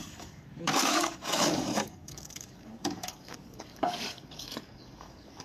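Steel shovel scraping and scooping wet mortar in a metal wheelbarrow: two rough scraping strokes about a second in, followed by a few light knocks.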